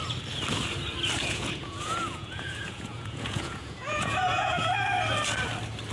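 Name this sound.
rooster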